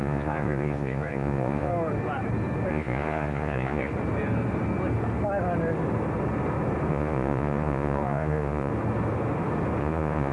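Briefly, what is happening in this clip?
Steady cockpit noise of a jet airliner in flight, a constant drone of engines and rushing air.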